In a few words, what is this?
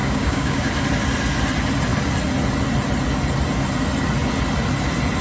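crane truck engine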